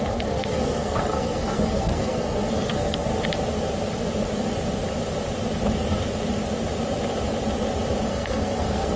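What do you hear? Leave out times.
Steady low rumble of a car driving along, engine and tyre road noise picked up by a windscreen dashcam, with a few faint short clicks and blips.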